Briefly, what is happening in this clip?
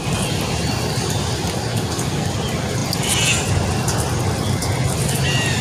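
Steady low outdoor rumble.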